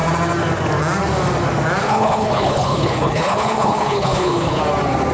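Two-stroke engine of a modified Kawasaki Ninja RR 150 running at low speed with throttle blips: the revs rise quickly twice, then fall away slowly each time.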